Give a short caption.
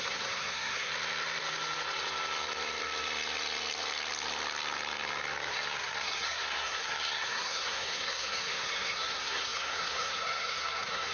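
Bell 47 G2 helicopter on a low-level spraying pass: its piston engine runs steadily under the rapid, even beat of the two-blade main rotor.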